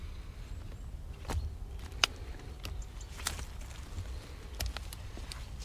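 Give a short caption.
Jerusalem artichoke plant being dug up with a garden fork in woodchip-mulched soil. Scattered clicks and crunches of tines and woodchips.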